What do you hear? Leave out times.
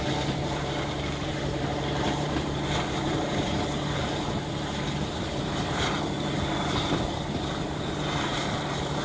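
Class 52 'Western' diesel-hydraulic locomotive D1015 at speed, its twin Maybach engines running steadily with a high whine that slowly rises and falls, over wheel noise and wind.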